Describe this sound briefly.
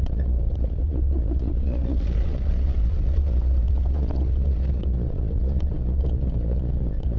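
Jeep CJ7 driving on a rough dirt trail: a steady low engine and road rumble with wind buffeting the microphone, and scattered small knocks and rattles throughout.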